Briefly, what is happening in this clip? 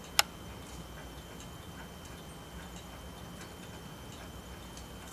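Grey squirrel gnawing kernels off a corn cob.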